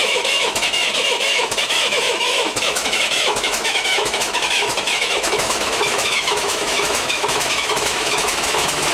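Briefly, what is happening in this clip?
Rebuilt turbocharged tractor diesel engine, running on a test stand and loud, with a dense rapid clatter. It has just caught on its first start since the rebuild, with the fuel system not yet fully bled.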